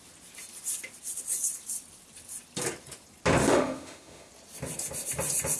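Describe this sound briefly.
Hand scraping and scrubbing hardened, dried oil sludge out of a removed engine oil pan.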